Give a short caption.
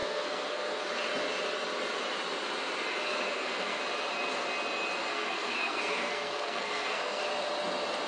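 Steady whirring of a radio-controlled model tractor's electric drive as it pulls a loaded tipper trailer, over a continuous hiss of background noise.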